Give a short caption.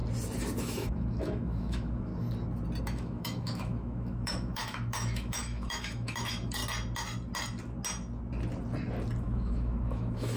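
Close-miked eating: chewing of fried spring rolls and Bicol Express, with a fork clinking and scraping against a ceramic bowl.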